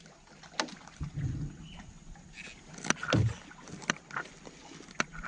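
Scattered knocks and thumps on a small boat's hull, about eight over a few seconds, as freshly netted fish are handled and dropped in the bottom of the boat.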